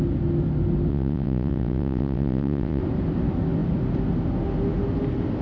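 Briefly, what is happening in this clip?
Airbus A320 cabin noise heard from a seat by the wing: a steady rush of airflow with the CFM56 engines humming at a constant pitch.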